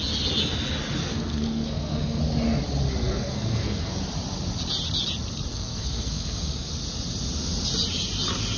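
Cicadas singing in the trees: a shrill, high chorus that swells about four and a half seconds in and again near the end, over a steady low background rumble.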